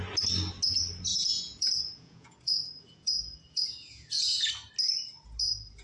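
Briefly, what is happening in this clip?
Female lovebird calling.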